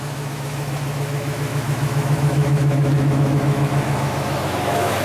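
Car engines idling steadily with a low, even hum, growing somewhat louder around the middle.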